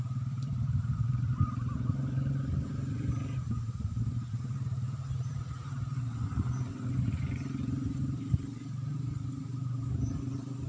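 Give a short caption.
A steady low engine hum that keeps running without change.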